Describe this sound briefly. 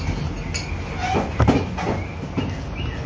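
A coal forge fire is being blown with a hand-worked bellows, giving a steady low rush of air.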